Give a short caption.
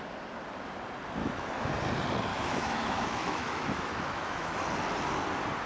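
Street traffic noise.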